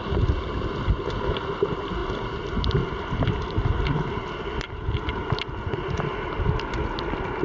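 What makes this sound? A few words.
underwater water noise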